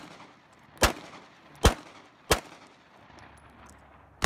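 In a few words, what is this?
gunshot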